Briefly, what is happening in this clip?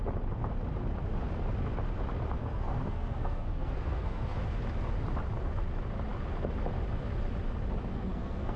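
Car driving on the road.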